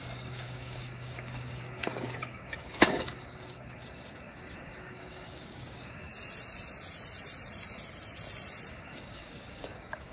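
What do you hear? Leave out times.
Meat sizzling in a cast iron skillet over a wood fire: a steady, high sizzle.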